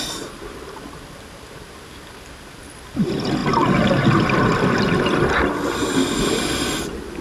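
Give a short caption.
Scuba diver breathing through a regulator underwater.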